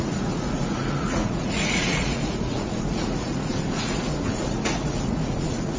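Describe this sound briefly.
Whiteboard duster rubbing across a whiteboard, wiping off marker writing.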